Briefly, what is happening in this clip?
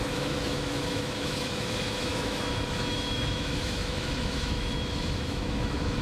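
Fendt Vario 820 TMS tractor running under load, driving a Dragone butterfly mulcher whose rotors shred tall dry cover-crop stalks. A steady, even noise, with whining tones from the drive through most of it.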